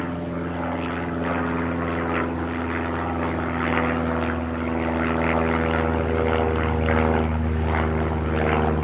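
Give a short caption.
Propeller aircraft flying over.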